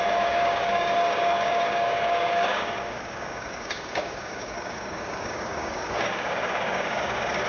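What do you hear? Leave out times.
Huron MU6 universal milling machine running.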